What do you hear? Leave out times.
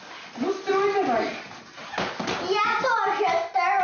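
Young child's voice making wordless high-pitched sounds, with a couple of short knocks from large foam play blocks being moved and dropped.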